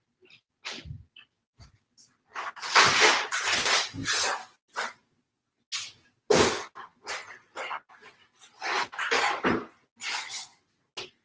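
Scattered knocks and rustling noises from off-camera as someone searches for and fetches a yoga block, in irregular bursts with short gaps between.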